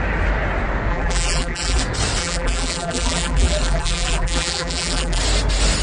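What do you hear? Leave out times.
Aerosol can of Duplicolor clear coat spraying with a steady hiss, laying on a light coat.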